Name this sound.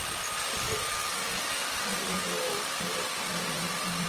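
motor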